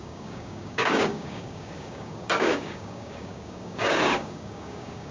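A steel shovel scraping across a concrete floor as it scoops and turns a dry sand-and-cement mix, four strokes about a second and a half apart.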